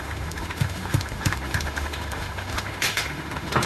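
Water boiling in a stainless steel pot of rice noodles, bubbling steadily, with irregular small clicks and pops and one sharp click about three seconds in.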